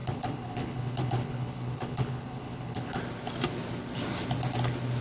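Computer mouse button clicked about six times, roughly once a second, each click a quick double tick of press and release, stepping a coronagraph image loop forward frame by frame.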